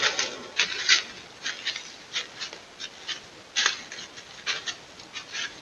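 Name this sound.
deer footsteps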